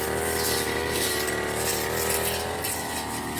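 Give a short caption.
Backpack brush cutter's small engine running while cutting grass and weeds.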